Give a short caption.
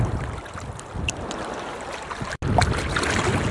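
Wind buffeting an on-camera microphone, with low rumbling gusts.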